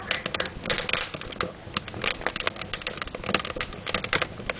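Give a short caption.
Wood fire in a fireplace crackling, with frequent sharp pops and snaps at an irregular pace.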